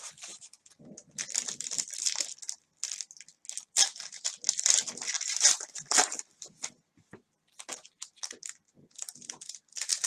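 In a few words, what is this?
card pack wrapper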